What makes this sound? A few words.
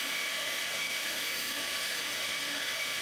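saw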